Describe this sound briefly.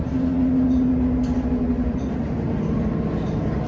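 City transit bus's engine and drivetrain running, with road noise, heard from inside the passenger cabin.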